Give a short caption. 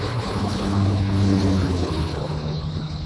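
A motor vehicle passing by.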